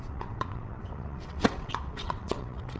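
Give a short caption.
Footsteps and scuffs of tennis shoes on a hard court.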